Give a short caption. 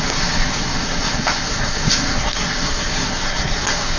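Computer mouse buttons clicking: about six single sharp clicks at irregular intervals, left clicks made while selecting and dragging on screen.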